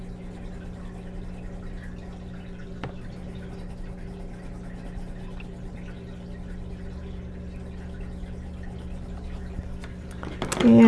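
Coloured pencil shading on paper, a faint scratchy rubbing, over a low steady hum; one sharp click about three seconds in.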